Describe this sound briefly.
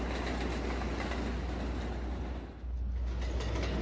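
Subway train running along the track, a dense, steady rolling noise over a low hum.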